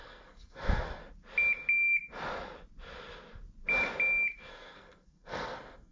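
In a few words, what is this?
beeper collar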